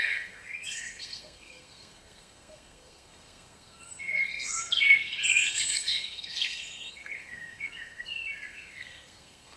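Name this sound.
bird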